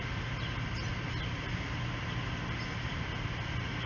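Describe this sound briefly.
Steady machine-like hum over constant outdoor background noise.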